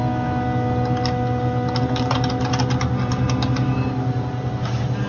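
Fingers typing on a computer keyboard: quick, irregular key clicks.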